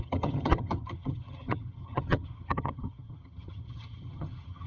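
A boat's engine running with a steady low rumble, while sharp slaps or knocks come in quick succession through the first three seconds and again near the end, typical of water slapping against the hull.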